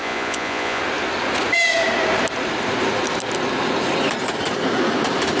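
2TE116 twin-section diesel locomotive hauling a freight train of tank cars passes close by, its diesel engines running, with one short horn toot about one and a half seconds in. Wheels clack over the rail joints more and more often as the locomotive and the first cars roll past near the end.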